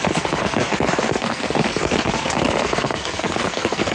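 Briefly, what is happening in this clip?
Rain falling on a tent, heard from inside.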